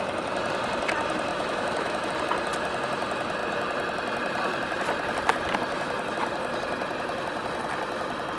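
Small model steam engine of a radio-controlled African Queen steamboat replica running steadily with a rapid, even mechanical beat. A couple of faint clicks come a little past halfway.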